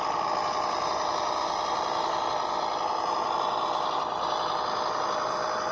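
A 1/14-scale RC model vehicle running with a steady, even engine-like drone.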